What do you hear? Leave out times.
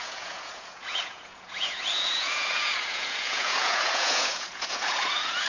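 Traxxas Slash 4x4 Ultimate RC truck driving off.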